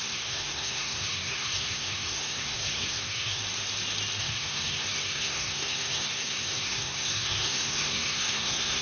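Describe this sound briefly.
Marinated chicken pieces sizzling in hot oil and butter in a frying pan, a steady hiss that grows louder as more pieces are laid in.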